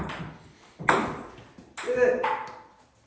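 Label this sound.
ping pong ball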